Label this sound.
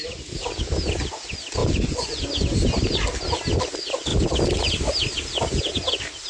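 rooster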